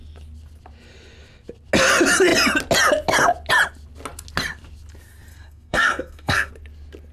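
A man coughing hard right after a hit from a vape pen. A dense run of harsh coughs starts about one and a half seconds in and lasts about two seconds, followed by a few single coughs.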